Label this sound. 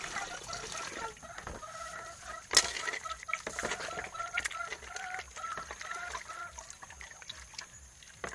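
snail shells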